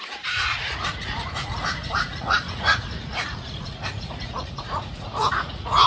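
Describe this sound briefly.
A colony of waterbirds roosting in island trees, calling: many short calls overlapping.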